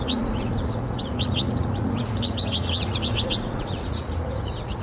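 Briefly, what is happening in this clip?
American goldfinches calling.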